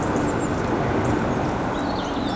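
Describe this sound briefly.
Fixed-spool spinning reel cranked steadily as a pike lure is retrieved, a steady whirr.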